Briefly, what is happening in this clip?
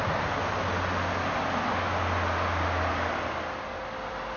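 Freight train of covered wagons rolling away on the rails, a steady rumble of wheels that slowly fades as the train goes into the tunnel.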